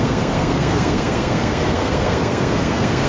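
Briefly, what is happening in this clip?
Ocean storm: heavy, large waves and strong wind in a continuous rush of noise that swells and eases slowly.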